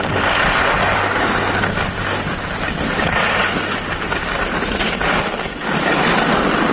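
Skis hissing and scraping over groomed snow, swelling and easing through the turns, with wind rushing over the microphone.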